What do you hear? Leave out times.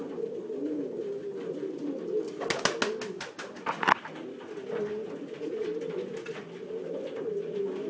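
Domestic pigeons cooing steadily in a loft, a continuous low warbling.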